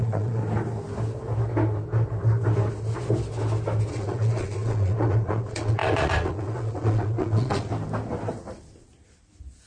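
Plastic measuring scoop scraping and tapping as oxygen stain-remover powder is scooped and spread over damp towels in a basin, with a sharp burst of scraping about five and a half seconds in. A steady low hum runs underneath and stops near the end.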